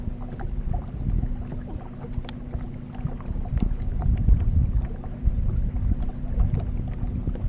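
Boat motor running steadily at trolling speed, a low even hum, with wind and water rumble on the microphone and small scattered clicks.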